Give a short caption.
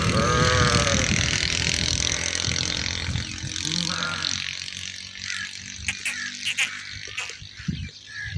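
Sheep and goats grazing at close range.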